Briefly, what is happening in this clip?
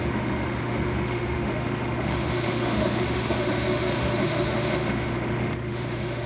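Logan 10-inch metal lathe running with a steady motor and drive hum while a high-speed steel tool turns the outside of an aluminum workpiece.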